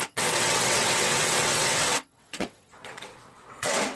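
A handheld power tool turning the forcing bolts of a crank pulley puller: a short burst, then a steady run of about two seconds. Near the end comes another short burst whose whine falls in pitch as the tool spins down.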